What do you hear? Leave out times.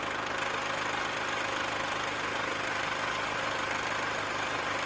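Milling machine cutter taking a cut across a metal block, a loud steady cutting noise over the machine's running.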